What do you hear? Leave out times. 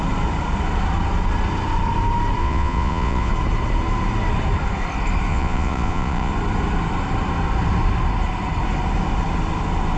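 Go-kart at racing speed, heard from the driver's seat: a steady low rumble under a motor whine whose pitch slowly rises and falls through the corners and straights.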